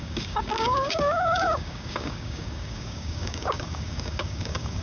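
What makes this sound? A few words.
chicken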